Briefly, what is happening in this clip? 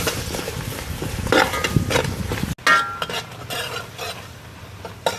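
Metal ladle stirring sliced shallots, garlic and ginger through a bubbling sauce in a large aluminium pot, with sizzling and scraping and several sharp clinks of metal on the pot.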